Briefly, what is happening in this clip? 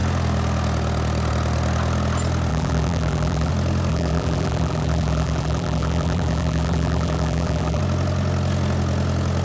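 Allis-Chalmers WD tractor's four-cylinder engine running steadily as the tractor is driven.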